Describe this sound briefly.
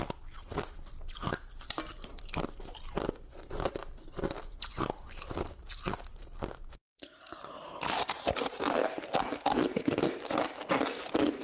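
Hard ice being bitten and crunched between the teeth, close to the microphone, in rapid, steady crunches.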